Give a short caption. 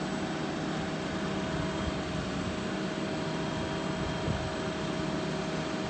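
A front-loading garbage truck's diesel engine runs steadily with a held tone on top while its front arms are worked. Later come irregular clunks and one short, sharp air-brake hiss.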